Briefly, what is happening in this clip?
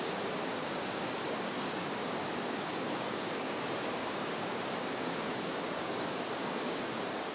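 Steady, loud rushing noise with no clear pitch, on an old camcorder recording.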